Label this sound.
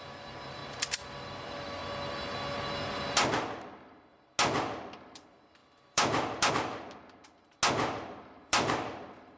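pistol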